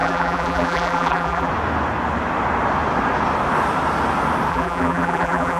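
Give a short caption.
Distant traffic on a multi-lane highway: a steady, continuous rush of tyres and engines with no single vehicle standing out.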